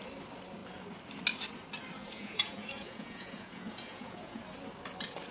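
Metal spoon stirring rice into saucy noodles in a stainless steel bowl, scraping and clinking against the metal, with a few sharp clinks about one to two and a half seconds in and again near the end.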